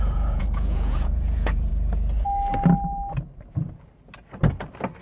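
Toyota GR Corolla's turbo three-cylinder idling as a steady low hum that cuts out about two seconds in. A single held chime of about a second follows, then a few light clicks and knocks from inside the car.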